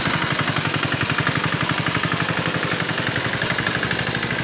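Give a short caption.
Small engine of a Quick Capung Metal walk-behind tractor running steadily under load as it pulls a harrow through paddy mud, with a fast, even chugging.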